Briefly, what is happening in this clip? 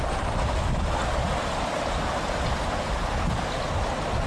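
Buffet restaurant hubbub.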